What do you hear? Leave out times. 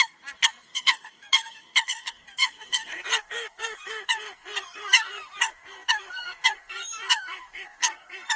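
Eurasian coots calling: a long series of short, sharp calls repeated at an even pace.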